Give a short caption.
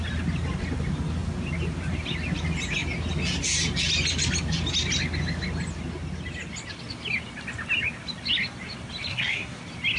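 Small birds chirping.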